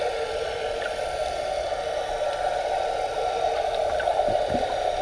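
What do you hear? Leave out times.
Sea water heard underwater by a submerged camera: a steady muffled hiss with now and then a short, falling gurgling swish of moving water.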